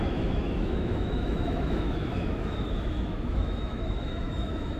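New York City subway train rumbling through the station, with a thin high wheel squeal over the rumble from about half a second in; the rumble slowly gets quieter.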